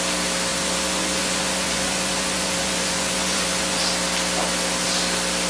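Steady hiss with a low electrical hum from the microphone and sound system.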